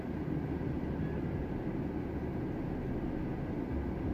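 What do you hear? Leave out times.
Steady low rumble inside a stationary car: the engine idling with the air-conditioning fan running.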